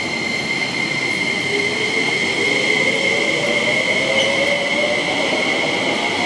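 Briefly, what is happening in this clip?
Kinki Sharyo SP1900 electric train accelerating away.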